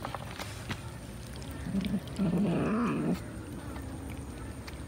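Cats feeding from a shared tray: a few small clicks in the first second, then about two seconds in one cat gives a low, wavering growl that lasts about a second and a half.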